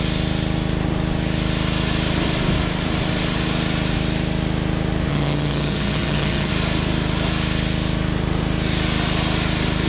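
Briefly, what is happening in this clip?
Pressure washer running steadily, with the hiss of its water jet hitting wooden siding; the hiss drops out briefly several times as the spray is moved or released.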